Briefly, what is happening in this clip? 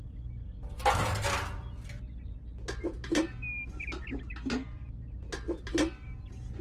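Small electric motor of a toy tractor running steadily.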